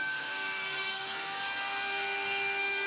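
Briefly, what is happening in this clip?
Handheld electric router running at full speed while cutting a high-density polyethylene board: a steady high motor whine with a rasping cutting noise, the pitch dipping and recovering slightly as the bit bites into the plastic.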